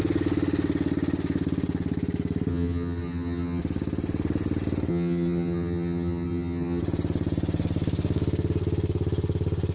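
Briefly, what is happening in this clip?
1983 Honda XR350R's air-cooled single-cylinder RFVC four-stroke engine idling steadily.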